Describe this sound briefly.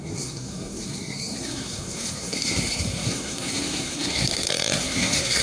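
Radio-controlled model snowcat driving over snow.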